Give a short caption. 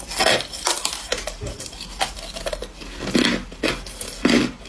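Crushed ice crunched and chewed in the mouth, close to the microphone.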